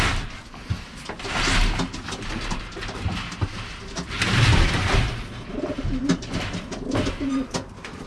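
Racing pigeons cooing in the loft, mixed with swishing rustles and a few light knocks as things are moved about; the loudest rustles come about one and a half and four and a half seconds in.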